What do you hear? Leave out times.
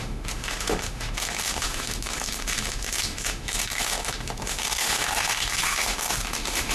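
Foil wrapper crinkling as hands unwrap a pack of trading cards.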